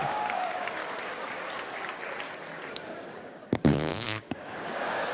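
Theatre audience laughing and applauding, a steady wash of crowd noise that slowly dies down. About three and a half seconds in, a short, loud buzzing noise cuts through.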